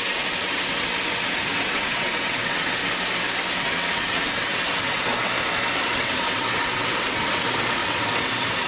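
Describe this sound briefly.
Milking parlour machinery: a loud, steady hiss of air with a regular pulsing beat from the milking pulsators.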